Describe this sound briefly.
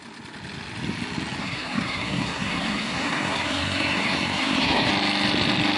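Outboard motor driving a pontoon camper boat, running steadily over churning water.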